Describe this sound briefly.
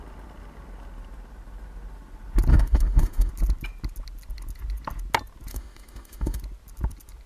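Paraglider landing on grass.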